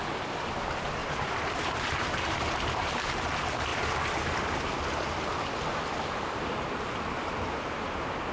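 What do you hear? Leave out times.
Steady rain with rainwater gushing from a roof pipe and splashing into a full barrel.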